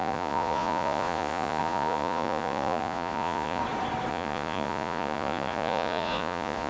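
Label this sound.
siren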